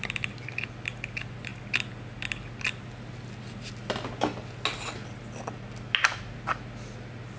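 Light clicks and clinks of plastic acrylic powder jars and a glass dappen dish being handled and set down on a tabletop, with a run of quick small clicks as a jar lid is twisted off.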